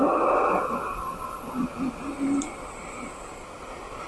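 Small handheld torch lighter burning with a soft, faint hiss while heating a metal stylus. The hiss dies down after about a second and a half, leaving near silence with a few faint low hums.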